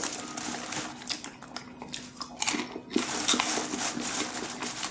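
Popped mushroom popcorn being chewed: a run of small, irregular crunches and crackles. Popped kernels also rustle in a wooden bowl as more are picked up.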